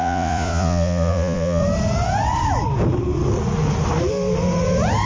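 FPV racing quadcopter's brushless motors and propellers whining as throttle changes, heard from the drone's own camera with rough wind noise underneath. The pitch wavers, climbs and then drops sharply about halfway through, and surges up and falls again near the end.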